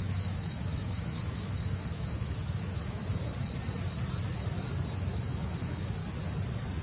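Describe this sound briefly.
Steady, shrill chorus of forest insects.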